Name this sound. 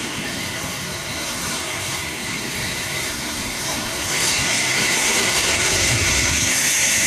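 hair clippers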